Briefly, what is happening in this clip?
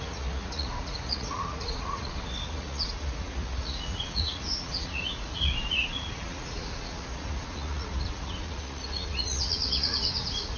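Songbirds chirping and singing in the trees.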